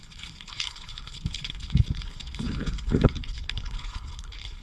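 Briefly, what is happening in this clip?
Underwater sound picked up by an action camera in its housing while the diver swims: a constant crackle of fine clicks over a low water rumble. A few louder knocks and swishes come from the diver's movements.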